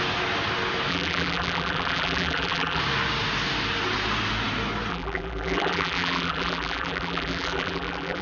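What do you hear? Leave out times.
Model trains running on a model railway layout: a steady running noise from the small locomotive motors and wheels on the track.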